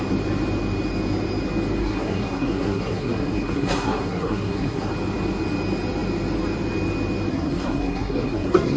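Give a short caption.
IECHO PK0705 Plus flatbed cutting plotter running: a steady machine hum and whir with a few light clicks from the cutting head.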